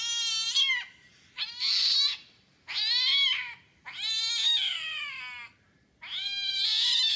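Five long, drawn-out cat meows in a row, each lasting about a second and arching up then down in pitch.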